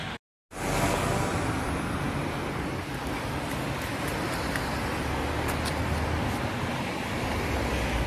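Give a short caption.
Steady city road traffic: cars and buses passing on a wide avenue, a continuous rush of engines and tyres.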